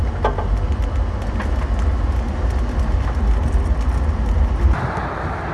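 Low, irregular rumble of wind buffeting the microphone, with a few faint clicks. About four and a half seconds in, it changes abruptly to a steady hiss.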